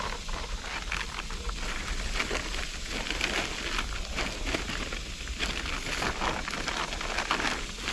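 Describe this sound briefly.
Empty plastic corn feed sacks rustling and crinkling as they are handled and folded.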